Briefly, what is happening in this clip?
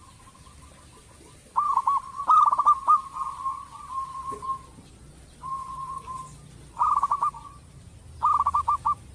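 Zebra dove (perkutut) cooing.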